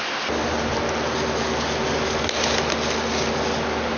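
A plastic garbage bag being handled, with a few light crinkles and one sharp click about two and a half seconds in, over a steady low machine hum that comes in about half a second in.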